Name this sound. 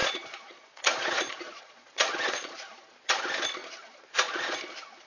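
small engine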